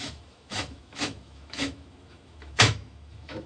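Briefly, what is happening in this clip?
Clacks and clicks of a DeWalt table saw's lock lever, fitted with a golf-ball handle, being worked open and shut by hand.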